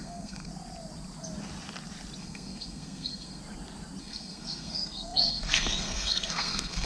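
Small birds chirping in short calls. About five and a half seconds in come louder scrapes and knocks as a baitcasting rod and reel are gripped hard to strike a fish.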